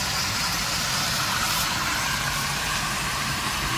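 Steady rain falling on a rooftop terrace, an even wash of noise.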